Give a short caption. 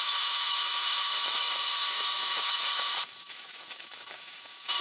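Compressed-air blow gun hissing in long blasts as it blows dirt and brake dust out of a pickup's rear drum brake. The hiss stops and starts again a few times.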